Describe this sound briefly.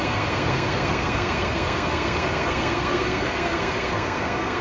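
Steady background hiss and hum at a constant level, with no distinct events.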